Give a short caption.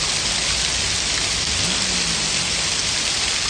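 Steady splashing hiss of water pouring down a roadside rock face and spattering on the ground.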